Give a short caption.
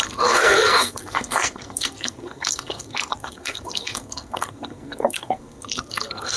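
Close-miked mouth sounds of eating chicken and rice by hand: steady wet chewing and lip smacks with crunchy bites. A few longer, louder wet noises come now and then.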